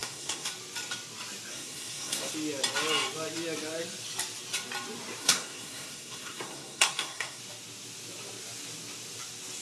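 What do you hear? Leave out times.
Food sizzling on a hibachi flat-top griddle, a steady hiss, with irregular sharp clacks and scrapes of the chef's metal utensils against the hot steel as the vegetables are stirred and tossed.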